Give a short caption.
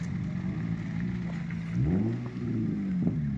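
Car engine idling.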